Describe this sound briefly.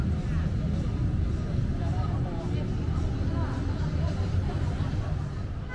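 City street traffic: a steady low rumble of passing cars and motorcycles.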